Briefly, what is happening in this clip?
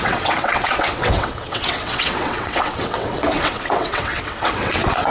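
Metal potato masher pressing dates softened in hot ghee in a non-stick kadhai: irregular wet squishing with many light clicks and knocks of the masher against the pan.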